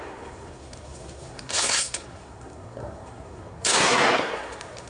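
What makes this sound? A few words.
shotgun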